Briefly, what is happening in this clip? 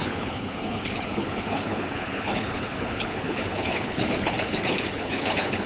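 Hyundai tracked excavator's diesel engine running under load while its bucket shifts broken stone, with rocks clattering, knocking and scraping throughout.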